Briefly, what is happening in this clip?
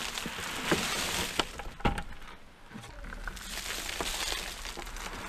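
Dry leaves and wood chips rustling and crackling as they are spread out by hand and rake, in several waves with sharp crunches and clicks.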